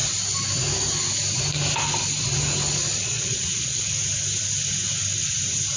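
A hand rubbing flour and oil together in a terracotta bowl: a faint, steady hissing rustle, with two light clicks about one and a half seconds in.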